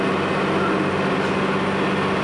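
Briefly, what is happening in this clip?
Engine of a KiHa 200 diesel railcar pulling under power, heard from inside the cabin over the rail and running noise.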